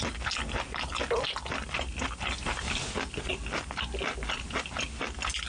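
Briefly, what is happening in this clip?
Close-miked chewing of a mouthful of food, with many quick mouth clicks.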